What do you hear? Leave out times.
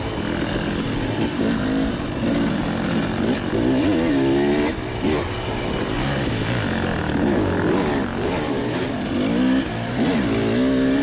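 Motorcycle engine being ridden, its pitch rising and falling over and over as the throttle opens and closes through the gears, with a few sharp knocks along the way.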